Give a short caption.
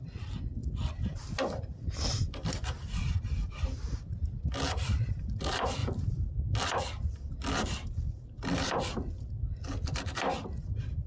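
Kitchen knife chopping onion on a cutting board.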